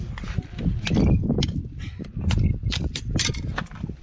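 Hatchet splitting small sticks into kindling: a run of sharp wooden knocks, roughly every half second, over wind rumbling on the microphone.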